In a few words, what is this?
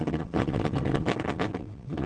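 car engine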